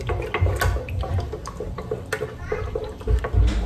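Spoon stirring a runny mix of water, egg and sourdough starter in a bread machine's metal baking pan: irregular light clicks and scrapes of the spoon against the pan, with a few duller knocks about three and a half seconds in.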